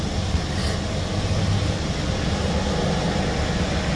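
An engine running steadily with a low, even drone, and a small click about half a second in.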